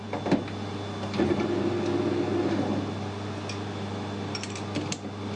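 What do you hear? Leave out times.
Metal lathe running steadily while a chuck key clicks and clinks on the jaws of a four-jaw chuck as a steel bar is clamped.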